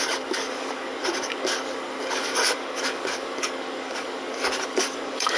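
Felt-tip marker writing on paper: a run of faint, short scratchy strokes over a low steady hum, with a single sharp click near the end.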